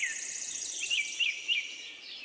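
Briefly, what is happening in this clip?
Songbirds singing.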